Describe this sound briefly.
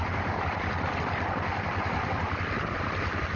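EMD GL18B diesel locomotive running under way: a steady engine drone mixed with wind rushing past the microphone and wheel-on-rail noise.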